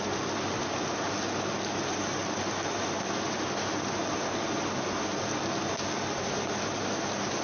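Oil sizzling steadily as rounds of papdi dough deep-fry in a kadhai, with a few faint crackles and one sharper pop about five and a half seconds in.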